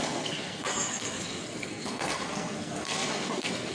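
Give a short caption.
Badminton doubles rally: rackets strike the shuttlecock again and again at an uneven pace, mixed with footfalls and short squeaks of court shoes on the court.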